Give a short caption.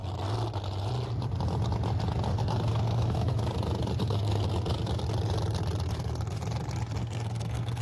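Race jet boat speeding past at close range, its engine running hard under a loud rush of the water jet and spray.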